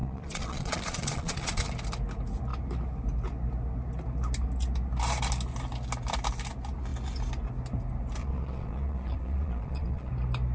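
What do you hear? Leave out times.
Close-up chewing and biting of fast food held in a paper sleeve, coming in irregular bursts of clicky mouth and bite sounds, over a steady low hum inside a car cabin.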